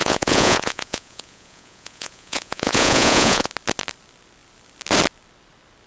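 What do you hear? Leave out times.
Loud bursts of rushing static.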